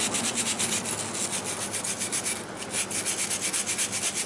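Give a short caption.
Rapid back-and-forth hand scrubbing on the aluminium crankcase of a 1958 Harley-Davidson Sportster engine, rubbing off built-up grime, with a few brief pauses.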